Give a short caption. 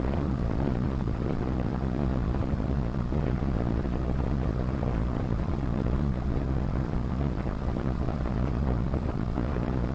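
Steady rush of airflow buffeting the microphone of a camera mounted on a hang glider's frame in flight, loudest at the low end and unchanging.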